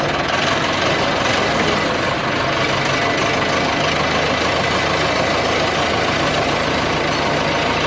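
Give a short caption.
Landini tractor's diesel engine running steadily, heard from the cab.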